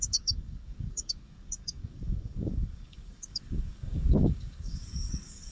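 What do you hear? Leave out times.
Small finches calling.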